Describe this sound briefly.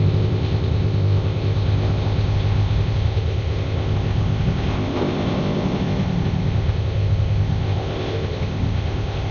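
Cessna 172's piston engine and propeller at high power for takeoff, heard inside the cabin.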